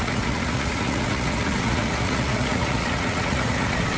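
Truck engine idling steadily, a low even rumble.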